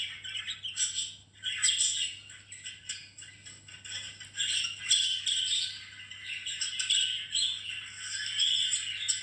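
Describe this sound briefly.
A group of budgerigars chattering non-stop, a busy mix of quick chirps, warbles and squawks.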